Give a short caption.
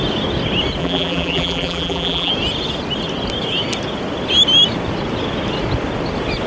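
Surf breaking on a reef as a steady low rush of waves.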